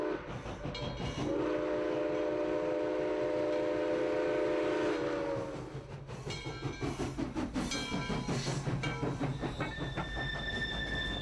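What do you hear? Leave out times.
Southern Railway 630, a 2-8-0 steam locomotive, working steadily with rhythmic exhaust chuffs while its chime whistle sounds the grade-crossing signal: long, long, short, long.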